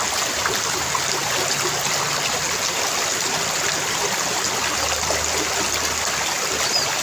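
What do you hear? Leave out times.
Shallow stream running over rocks: a steady rush and trickle of water.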